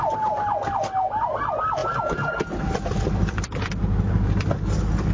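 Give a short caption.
Police car siren wailing, one long falling sweep that rises again, with a rapid pulsing over it.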